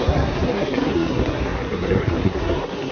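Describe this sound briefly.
Low surf washing over the shallows at the water's edge, a steady rushing with a rumble of wind on the microphone.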